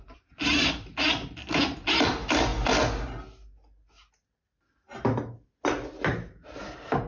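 Cordless Makita drill-driver running in short bursts, about two a second, driving screws through a wooden strip into a board, then dying away. Near the end come a few knocks and clicks as a metal combination square and steel rule are set down on the board.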